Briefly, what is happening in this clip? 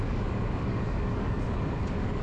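Steady cabin noise inside an Airbus A330-300 on descent: the engines drone and air rushes past the fuselage. Faint higher engine tones slowly shift in pitch.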